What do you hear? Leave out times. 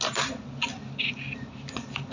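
Scattered light clicks and short rustles as hands handle a paper leaflet, a small hair oil bottle and its cap.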